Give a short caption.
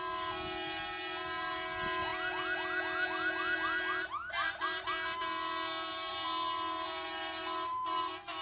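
Several fire engine sirens sounding at once.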